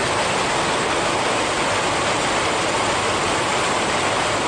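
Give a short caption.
Diesel semi trucks running steadily at low speed, one tractor-trailer backing slowly past at close range, with a constant engine and mechanical noise that does not let up.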